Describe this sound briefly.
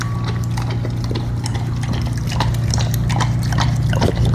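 Dog lapping frothed milk (a babyccino) from a bowl: a long run of quick, wet, irregular tongue clicks and slurps, with a steady low hum underneath.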